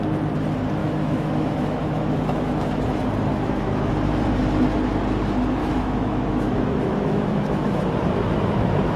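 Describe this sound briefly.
Windsor box fan running, a steady rush of air with a low motor hum.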